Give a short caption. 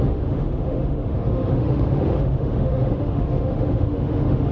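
Car wash blower dryers running with a steady loud rush and a held whine, heard from inside the car.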